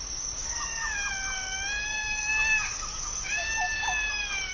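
Two long, slightly wavering whistled animal calls, each about two seconds, with short chirps between them and near the end. Under them is a steady high hiss of night insects.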